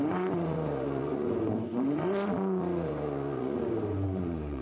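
Ford Raptor's 3.5-litre twin-turbo EcoBoost V6, heard at the tailpipe with its active-valve exhaust in Baja mode, revved twice while standing still. Each rev climbs quickly, then falls back slowly, the second dying away over about two and a half seconds.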